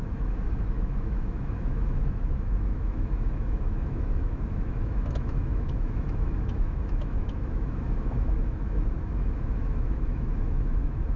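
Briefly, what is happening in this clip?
A car on the move: steady road and engine noise, with a deep low rumble throughout.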